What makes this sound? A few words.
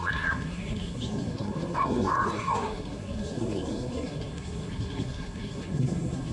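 birds, thunder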